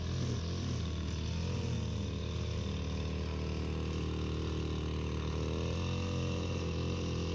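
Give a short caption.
String trimmer running steadily while it cuts through tall, overgrown grass, its motor note wavering up and down as the spinning line bites into the clumps.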